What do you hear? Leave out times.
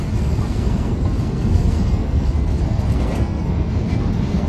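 Long freight train of autorack cars rolling past: a steady rumble of steel wheels on rail.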